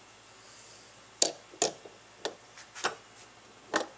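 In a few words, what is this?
bench vise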